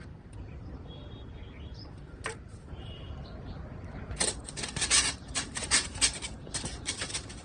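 Hands rubbing and handling a block of thermocol (expanded polystyrene foam), making a dense run of crackly rubbing and scraping noises from about halfway through. A single sharp click comes about two seconds in.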